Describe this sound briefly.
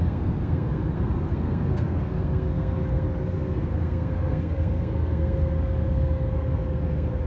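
Steady drone of a van's engine and tyres at highway speed, heard from inside the cabin of the moving vehicle.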